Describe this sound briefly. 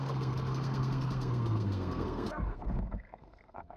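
Yamaha Banshee ATV's two-stroke twin engine revving up and down as it rides.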